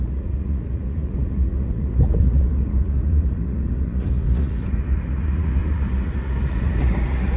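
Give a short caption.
Steady low rumble of a car driving, heard from inside the cabin: road and engine noise.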